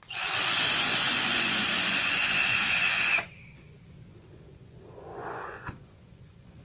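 Drag on a freshly wicked and dripped SXK Narca rebuildable dripping atomizer: a steady hiss of air pulled through the firing coil for about three seconds, then near the end a brief, fainter exhale and a small click.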